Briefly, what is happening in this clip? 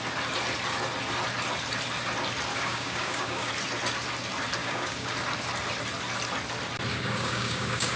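Chicken karaage deep-frying in a commercial fryer: the oil sizzles steadily, with clusters of sharp clicks from metal tongs against the fryer and the steel tray as pieces are lifted out. A steady low hum runs underneath.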